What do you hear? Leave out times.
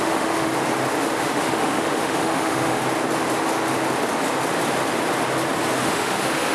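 Ford 390 FE V8 stroked to 445 cubic inches running on an engine dyno, held at a steady speed with an even, unchanging note.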